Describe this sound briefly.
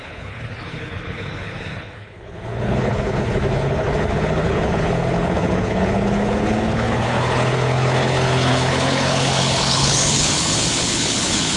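Alcohol-burning Case IH light super stock pulling tractor making a pull: after a short spell of engine noise it launches.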